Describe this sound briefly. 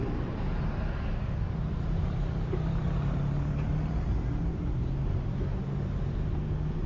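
Wind rumbling on the GoPro's microphone while cycling.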